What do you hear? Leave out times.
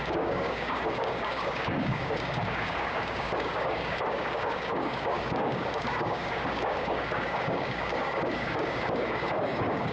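Loud, steady roar and crackle of a large fire burning through a metal building, with a thin steady high whine underneath.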